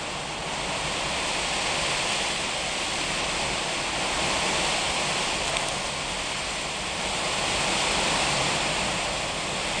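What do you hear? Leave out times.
Strong gusty wind rushing through trees. It swells and eases in long gusts.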